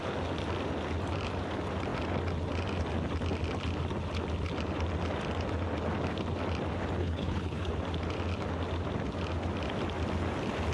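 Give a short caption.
Steady wind rushing over the microphone of a camera riding along on a moving bicycle, with a constant low rumble and hiss and no breaks.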